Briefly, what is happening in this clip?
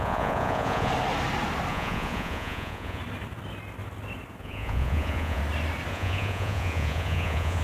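Rainy-day yard ambience.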